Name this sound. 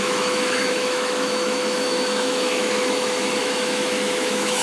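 vacuum cleaner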